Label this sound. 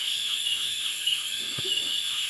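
insects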